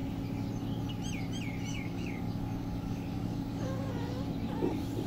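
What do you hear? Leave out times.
Steady low hum and outdoor background noise.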